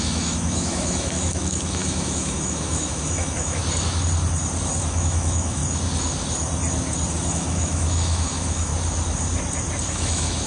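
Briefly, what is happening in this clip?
Night insects, crickets, chirping steadily over a low hum.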